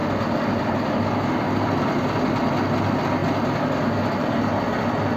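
Steady room noise with a low, even hum, and no distinct events.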